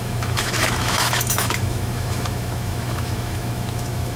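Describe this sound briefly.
Small metal clicks and taps from lock pins and a fine tool on an aluminium pinning tray while a Medeco Biaxial lock cylinder is taken apart. The clicks are scattered, with a couple of quick runs of rattling taps.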